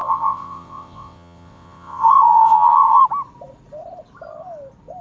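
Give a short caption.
Zebra dove (perkutut) singing.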